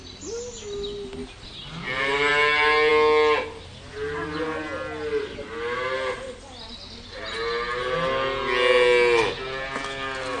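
Cows mooing: a run of long, drawn-out moos one after another, the loudest about two seconds in and again near the eight-second mark.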